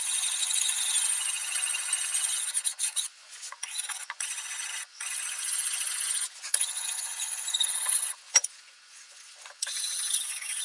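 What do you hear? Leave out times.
A 600-grit diamond sharpening stone rubbed back and forth along a hatchet's edge, a continuous high scraping rasp of metal on the diamond face. It comes in long runs with about five short breaks, as the stone hons the file-cut bevel and works the burr.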